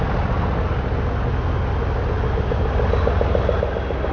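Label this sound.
diesel locomotive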